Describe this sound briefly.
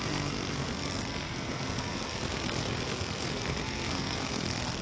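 Motorcycle engine heard from on board while riding, its pitch rising and falling with the throttle through the bends, over a steady rush of wind and road noise.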